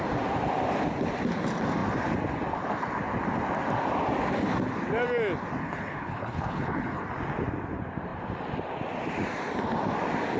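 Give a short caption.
Street traffic noise from cars on a road, steady throughout.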